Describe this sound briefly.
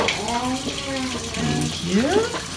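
Kitchen faucet running steadily into the sink.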